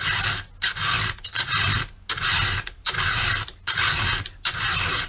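Round file rasping across the steel cutter teeth of a chainsaw chain, about seven steady strokes with short pauses between. The cutters are being filed down short on purpose.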